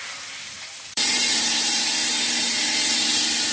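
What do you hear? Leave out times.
Workshop-built stone cutting machine with a large water-cooled diamond blade sawing blocks of volcanic stone.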